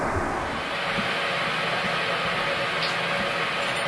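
Steady low background hiss with no speech, and one faint short click about three seconds in.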